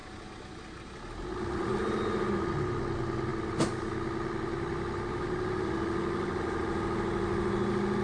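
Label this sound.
bus engine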